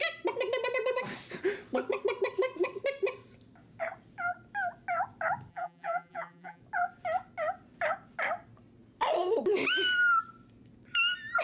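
People imitating farm-animal calls with their voices: a rapid warbling gobble like a turkey for about three seconds, then a run of short clucking calls about three a second, then a longer high gliding call and a brief one near the end.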